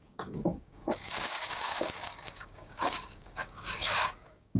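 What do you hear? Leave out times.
Dry uncooked rice poured from a plastic storage container into a measuring cup and a plastic bowl, the grains hissing as they stream out, in several pours with short pauses between.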